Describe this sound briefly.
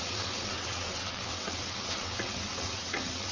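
Ginger-garlic-onion paste dropped into hot oil with whole spices in a kadhai.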